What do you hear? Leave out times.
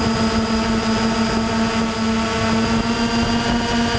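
Camera drone's motors and propellers buzzing, heard through the camera it carries.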